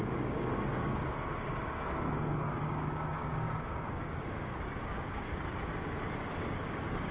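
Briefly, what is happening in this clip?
Steady traffic noise heard from a vehicle moving along a town road: a continuous low rumble of engine, tyres and wind.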